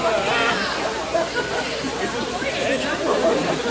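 Indistinct chatter from several people talking at once, with no single voice clear.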